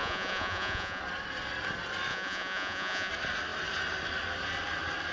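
Racing superbike engines running at high revs out on the circuit, a steady high-pitched engine note that holds throughout.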